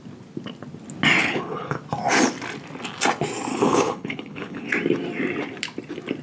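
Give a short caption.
A person biting into and chewing a sauce-covered boiled corn on the cob.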